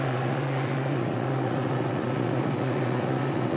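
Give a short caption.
Fire truck engine running steadily, driving the pump that feeds a hose line: a loud, even hum that does not change.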